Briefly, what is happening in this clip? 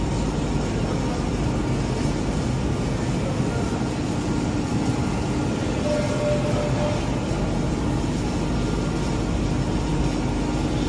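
Steady factory-floor machinery noise.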